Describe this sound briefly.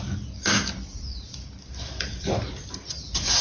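Sandpaper being fitted and clamped onto the pad of a Bosch GSS 2300 orbital sander: paper rustling and scattered small plastic clicks from handling the tool and its clamp.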